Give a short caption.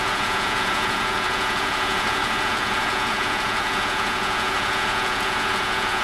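Metal lathe running at steady speed while a turning tool cuts a small steel pin, with a steady motor and gear whine.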